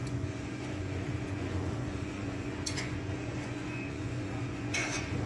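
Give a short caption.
Steady low background hum with a held tone.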